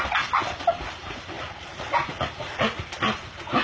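Dog giving short, sharp barks and yips: a quick run of several in the first second, then more spaced about half a second apart.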